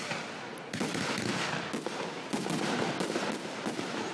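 Aerial fireworks display: many sharp bangs of bursting shells in quick, irregular succession over a steady crackle.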